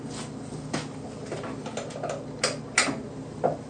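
About ten light, irregular plastic clicks and taps, the loudest a little before two and a half seconds in, just after, and near the end: a computer mouse being clicked and handled while working through the calibration software's checklist. A faint steady hum sits underneath.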